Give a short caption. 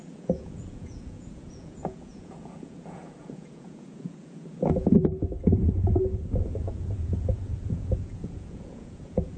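Handling noise of a rifle-mounted scope camera: scattered sharp clicks and knocks.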